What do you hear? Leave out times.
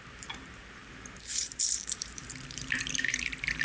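Food-prep handling sounds: soft knocks and squelches as halved peaches are handled on a plastic cutting board.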